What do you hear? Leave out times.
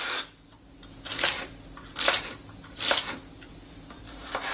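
Kitchen knife cutting garlic, celery and cherry tomatoes on a wooden cutting board.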